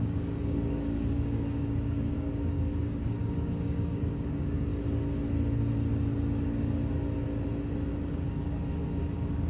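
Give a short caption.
Ship's deck crane machinery running steadily while it lowers a suspended wheel loader, a constant mechanical drone with a steady hum.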